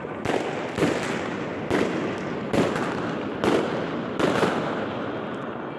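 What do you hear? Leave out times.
Aerial fireworks bursting overhead.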